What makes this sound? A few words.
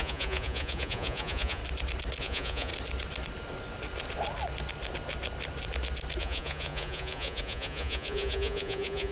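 insect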